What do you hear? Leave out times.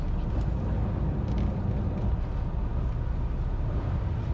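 Steady low drone of the fishing boat's engine running.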